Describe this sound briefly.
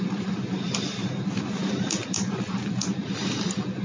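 Small sharp clicks and ticks of AG3 button-cell batteries being fitted into the metal battery holder of an LED light pen by gloved fingers, about seven clicks in all.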